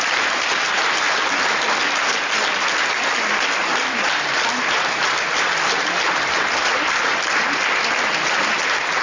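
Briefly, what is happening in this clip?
Audience applauding in a concert hall: dense, steady clapping that does not let up.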